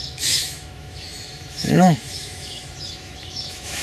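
A man's voice says a short phrase about two seconds in, over a steady low outdoor background. A brief high hiss comes about half a second in.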